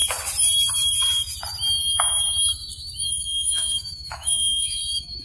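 A training whistle blown in a string of short, high, steady blasts with a slight warble, a little over one a second: the call used to train pigeons to come to the feeding bottle.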